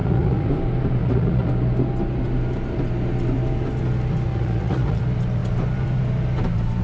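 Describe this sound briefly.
McCormick MC130 tractor engine running steadily under load, heard from inside its cab, as it pulls a 32-disc harrow through the field.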